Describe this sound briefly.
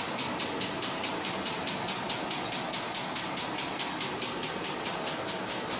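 CHM paper sheeter running steadily: continuous machine noise with a fast, even clatter and a hiss from the rollers and cutting section.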